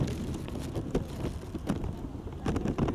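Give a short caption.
Wind rumbling on the microphone, with a few short thumps scattered through.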